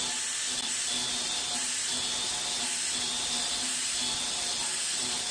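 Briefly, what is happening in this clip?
Angle grinder grinding the steel edge of a chisel held in a vise: a steady high whine and hiss.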